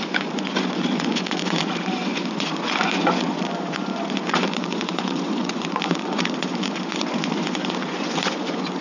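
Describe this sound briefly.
A small campfire of dry sticks and leaves crackling as it catches, with frequent irregular sharp pops over a low steady hiss.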